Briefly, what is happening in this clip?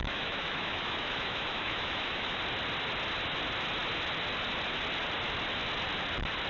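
Loud, steady static hiss from a dashboard camera's recording.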